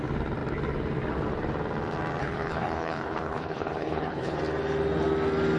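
Steady mechanical running noise, a low hum with several held whining tones, from an Airbus A380 being towed by a tug; it grows a little louder over the last couple of seconds.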